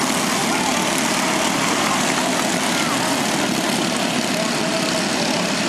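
Several small four-stroke racing kart engines running together, a steady drone with no let-up.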